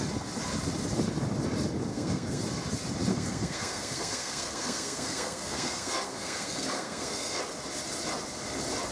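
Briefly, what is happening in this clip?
Peppercorn A1 three-cylinder steam locomotive 60163 Tornado moving slowly past: steady hissing steam and wheels clicking over the rails.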